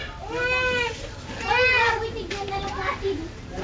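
A cat meowing twice, each meow rising then falling in pitch.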